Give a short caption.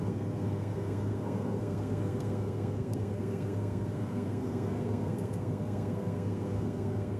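Steady drone of a Bombardier Q400's turboprop engines and propellers heard inside the cabin on approach with the landing gear down: a strong low propeller hum with steady higher tones above it, unchanging throughout.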